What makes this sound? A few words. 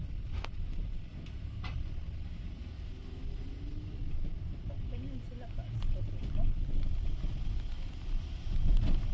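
bus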